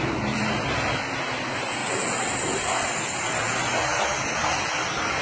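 Steady rushing hiss of water spraying in a car-wash bay.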